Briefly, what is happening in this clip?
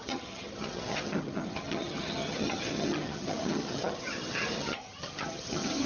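Paneer masala sizzling in a steel frying pan on a gas burner, with a metal spoon scraping and clinking against the pan many times as it is stirred.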